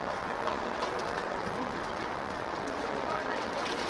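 Distant, overlapping calls and shouts of footballers on an outdoor pitch, with a few faint knocks, over a steady background hum.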